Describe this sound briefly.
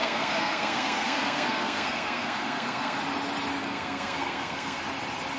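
Running noise of a moving passenger train heard from on board: a steady rush and rumble.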